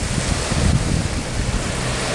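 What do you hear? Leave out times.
Small waves breaking and washing up on a sandy beach.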